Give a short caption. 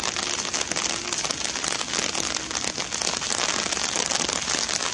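Steady rain falling on open water: a dense, even hiss of many small drops.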